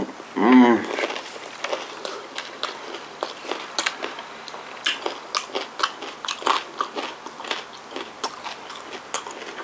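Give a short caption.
Crunching bites into a whole carrot and chewing, heard as many irregular sharp cracks.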